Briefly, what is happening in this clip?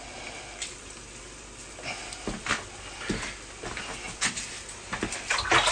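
A lime being squeezed by hand over a glass bowl, its juice trickling and dripping in. Scattered soft clicks run through it.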